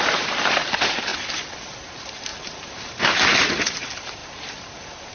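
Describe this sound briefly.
Dry leaves, twigs and undergrowth rustling and crackling in irregular bursts as a person moves through forest brush on foot.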